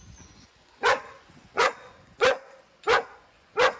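A dog barking five times in a steady rhythm, about one bark every two-thirds of a second.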